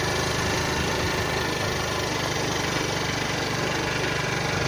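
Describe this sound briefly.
Motorcycle engine running steadily while under way, with road and wind noise.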